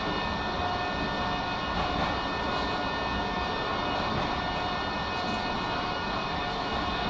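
Blackpool electric tram running between stops, heard from inside: a steady rumble of wheels on rails with a steady high whine above it.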